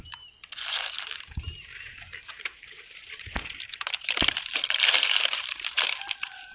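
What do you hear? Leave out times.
Coarse salt crunching in a hand and trickling and pattering onto coconut palm fronds, with the stiff fronds rustling and brushing against the hand.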